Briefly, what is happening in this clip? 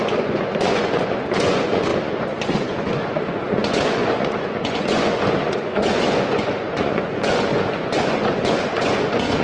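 Many fireworks and firecrackers going off at once across a city: a continuous crackling din.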